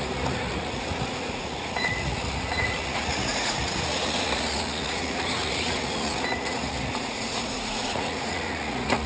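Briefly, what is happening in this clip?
1/8-scale electric radio-controlled buggies running around a dirt off-road track, heard as a steady mechanical hum that shifts slightly in pitch as they go.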